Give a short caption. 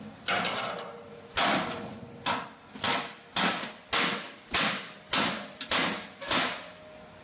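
A hammer repeatedly striking the cut sheet-metal edge of a metal barrel, about twenty blows, each with a short metallic ring.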